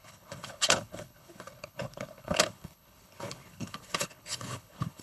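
Plastic trim piece above an Audi Q5's instrument cluster being pried and pulled with a trim tool: scattered light plastic clicks and rubbing, with a sharper click near the end.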